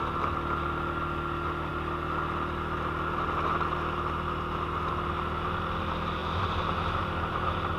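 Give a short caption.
Quad (ATV) engine running steadily while under way.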